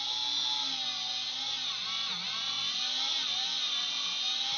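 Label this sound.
electric motor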